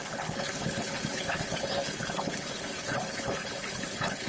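Wet, sticky crackling and squelching of fatty slow-cooked pig's ear being pulled apart by hand close to the microphone, as a run of many small irregular pops.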